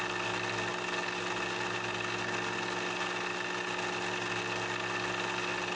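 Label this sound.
drive motor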